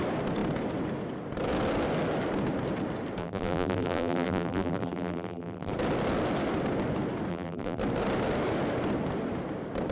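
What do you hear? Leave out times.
Fireworks display.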